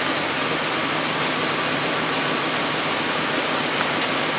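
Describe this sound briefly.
Steady outdoor background hiss with a few light clicks and taps.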